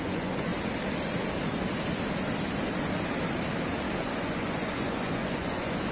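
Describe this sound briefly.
Rushing water of a rocky mountain river, a steady even roar.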